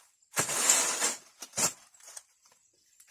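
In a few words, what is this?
leaf raking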